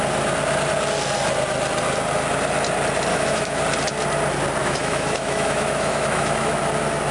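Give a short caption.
25-horsepower engine of a high-hour (2,600 hours) Walker riding mower running steadily under load while mowing grass.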